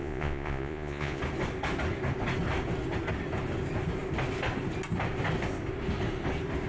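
Inside a moving 2016-built MTTA tram: a steady running rumble with a constant hum, and repeated irregular clacks of the wheels over rail joints and track.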